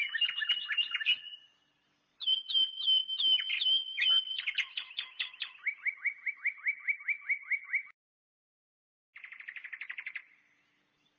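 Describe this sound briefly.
Birdsong of chirps and long rapid trills, in phrases separated by short pauses.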